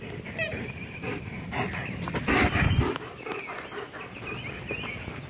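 A German Shepherd gives a single short, loud bark about two and a half seconds in, with small birds chirping throughout.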